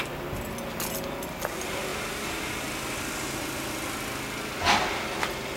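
A few light clicks, then a short rattling clatter about four and a half seconds in followed by two smaller clicks, over a steady outdoor background hum.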